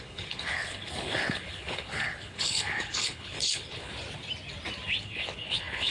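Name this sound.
bird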